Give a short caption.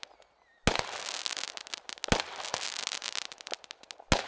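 Consumer firework cakes going off.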